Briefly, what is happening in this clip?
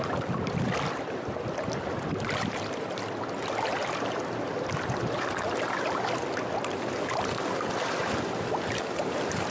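Small waves lapping at a lakeshore: a steady wash of water with many small irregular splashes and clicks.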